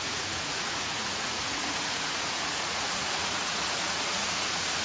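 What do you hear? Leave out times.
Stormwater cascading down a tiled subway-station wall and splashing onto the platform floor: a steady rushing splash that grows steadily louder as the cascade is approached.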